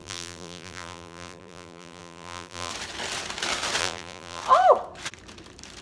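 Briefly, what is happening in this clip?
Sheet of used tissue paper crinkling and rustling as it is smoothed flat and folded by hand on a countertop, in repeated irregular rustles.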